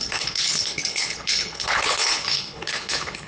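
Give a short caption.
Lace bobbins clacking against one another as pairs are crossed, twisted and pulled taut in bobbin lacemaking: irregular light knocks and rattles.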